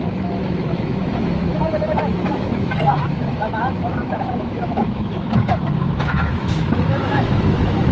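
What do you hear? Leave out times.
Diesel truck engine running steadily.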